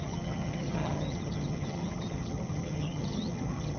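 Steady high-pitched insect buzzing with scattered bird chirps, over a steady low rumble.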